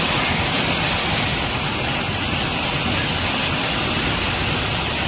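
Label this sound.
flowing water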